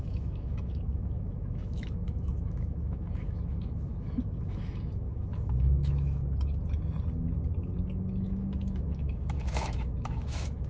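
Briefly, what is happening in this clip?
A person chewing and biting into sauced boneless chicken wings close to the microphone.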